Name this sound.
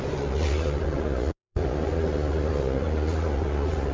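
wind and water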